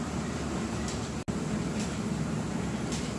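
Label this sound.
oil expeller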